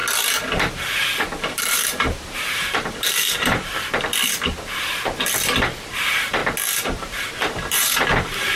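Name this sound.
ratchet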